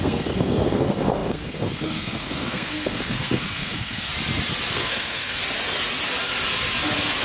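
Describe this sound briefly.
Steady hiss of coating spray equipment spraying, over an uneven low rumble.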